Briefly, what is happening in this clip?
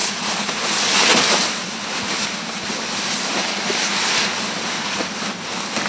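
Wind blowing on an exposed mountain slope and buffeting the camera microphone.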